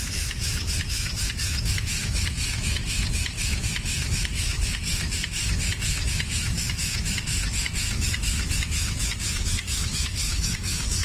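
Automatic spray-painting machine for cabinet doors running: a steady hiss over a low rumble, with even ticking at about five a second.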